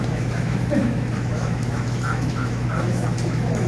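Indoor hall ambience: a steady low hum with faint voices of people in the background and a few light taps.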